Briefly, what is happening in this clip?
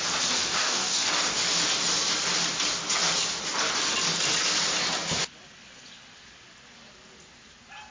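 Hailstorm: heavy rain and hail pelting down in a loud, dense hiss full of sharp ticks, with a low steady hum underneath.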